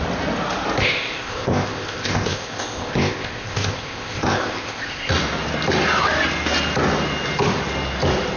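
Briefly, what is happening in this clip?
Irregular knocks and slaps of a knife and mahi-mahi fillets on a plastic cutting board during filleting and skinning.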